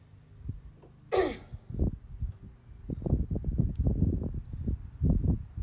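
A person's sudden, sharp, noisy exhalation like a sneeze about a second in. It is followed by several seconds of low, irregular rumbling and thumping.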